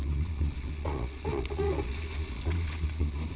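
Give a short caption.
Strong wind buffeting the camera's microphone over the rush of water and spray along a racing yacht planing at speed in about 30 knots of wind.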